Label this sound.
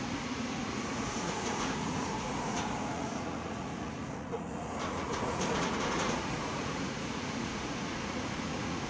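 ambient noise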